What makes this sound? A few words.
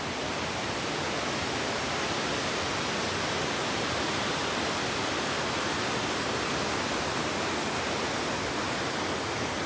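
waterfall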